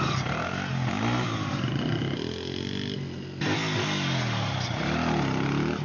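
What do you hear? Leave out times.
Small single-cylinder dirt bike engine revving as the bike pulls away and accelerates.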